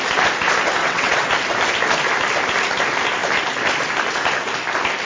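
Audience applauding, steady clapping from many hands.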